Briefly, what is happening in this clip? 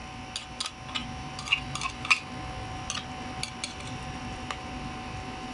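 Pork adobo simmering in a pot, the fat and liquid sputtering in irregular sharp pops and crackles over a low steady bubbling.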